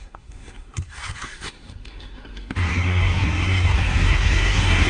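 A few faint clicks, then a sudden switch about three seconds in to a loud, steady rumble and hiss of motor-vehicle noise.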